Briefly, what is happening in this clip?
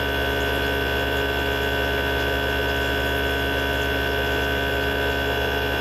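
Mini benchtop centrifuge running at speed with its rotor loaded with blood tubes.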